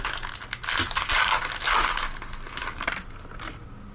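Foil trading-card pack wrapper crinkling as it is torn open. There are several sharp crackles over the first two seconds, then it fades to quieter handling.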